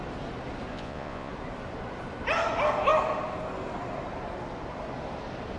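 A dog barking twice in quick succession, about half a second apart, over the steady background noise of a busy hall.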